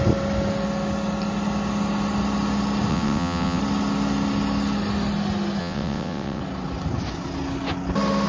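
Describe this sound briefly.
Menzi Muck M535 spider excavator's diesel engine running steadily under hydraulic load as the machine moves its legs and boom.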